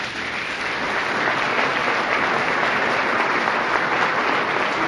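Audience applauding: many hands clapping together, swelling over the first second and then holding steady.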